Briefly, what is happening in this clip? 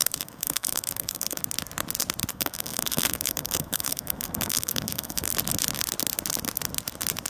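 Twigs and kindling crackling and popping as they burn in a Dakota fire hole, with dense, irregular snaps throughout.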